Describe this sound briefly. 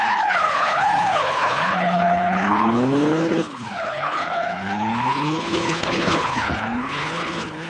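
Drift cars sliding round the track: engines revving up and down again and again as the throttle is worked through the slides, with tyres squealing.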